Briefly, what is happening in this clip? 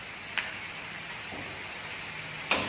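Noodles and greens sizzling steadily as they are stir-fried in a steel wok on a gas stove.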